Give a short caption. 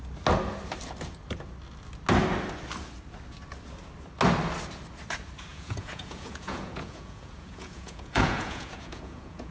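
Plastic retaining clips of a Toyota Land Cruiser 79 Series door trim panel popping out one at a time as the panel is pried away from the door by hand.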